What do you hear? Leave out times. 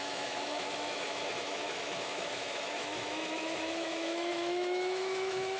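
Krups 223A electric coffee grinder running and grinding coffee beans.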